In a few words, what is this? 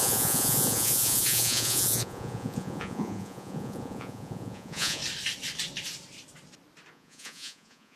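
thunder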